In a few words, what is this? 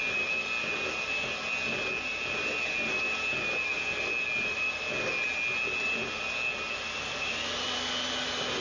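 electric mixer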